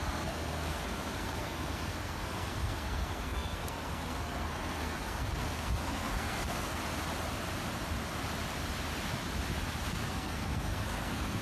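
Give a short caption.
Sea waves surging and breaking over shoreline rocks in a steady wash of surf, with wind buffeting the microphone as a low rumble underneath.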